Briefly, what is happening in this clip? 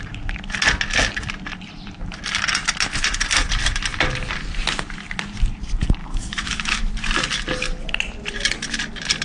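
Kittens crunching dry kibble off an enamel plate close up: a dense, irregular run of small crisp crunches and clicks.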